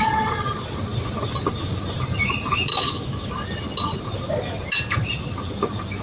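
Metal spoon clinking and scraping against a ceramic plate while scooping food, with three sharp clinks about a second apart, starting about two and a half seconds in.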